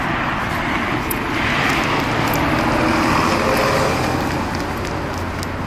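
Road traffic on the street beside the path: a steady rumble of passing vehicles, one engine hum swelling around the middle and fading again.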